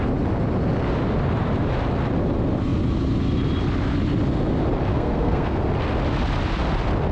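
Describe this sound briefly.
Sport motorcycle riding at speed: heavy wind rumble on the microphone over the steady engine note.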